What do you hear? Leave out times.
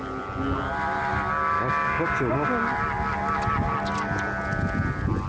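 Kite flutes (sáo diều) on a flying kite, droning in the wind.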